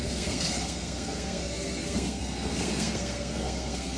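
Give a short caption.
Empty flat wagons of a freight train rolling past.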